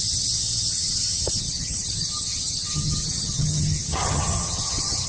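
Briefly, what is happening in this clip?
Steady high-pitched drone of a summer insect chorus.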